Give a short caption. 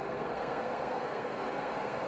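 Steady rush of airflow over the canopy of an SZD-50 Puchacz glider in flight, heard from inside the cockpit.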